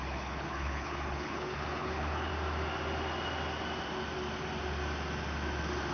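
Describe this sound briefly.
Steady low rumble of motor-vehicle traffic noise.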